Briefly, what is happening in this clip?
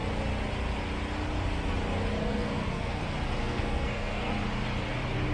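Steady downtown street noise with car traffic going by.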